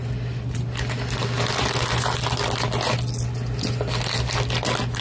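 Plastic crinkling and rustling as small plastic bead jars and their wrapping are handled, in two stretches: one from about one and a half seconds in, and a shorter one near the end.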